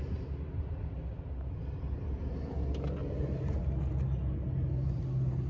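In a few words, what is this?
machinery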